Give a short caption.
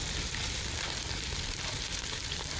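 Meat searing in hot butter in a cast-iron Dutch oven over a campfire.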